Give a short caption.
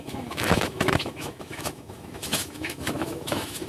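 Plastic tarp rustling and knocking as a dog rolls over and scrambles on it.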